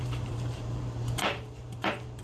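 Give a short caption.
Chef's knife chopping bell peppers on a plastic cutting board: about eight sharp knocks of the blade hitting the board at uneven intervals.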